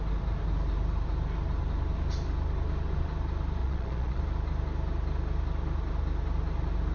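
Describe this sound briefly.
Scania N230UD double-decker bus's five-cylinder diesel engine running steadily.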